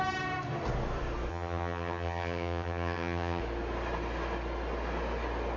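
ADtranz DE2000 diesel-electric locomotive passing at speed and sounding a brief horn blast near the start, followed by the steady low rumble and rush of the intercity coaches going by.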